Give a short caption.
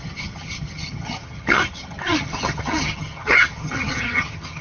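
Small dogs (Pomeranians and a miniature Bichon Frise) yapping while they play-fight.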